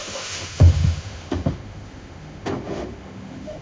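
Mostly quiet, with a few faint, short knocks of a wooden spatula against a nonstick cooking pot as curry is stirred.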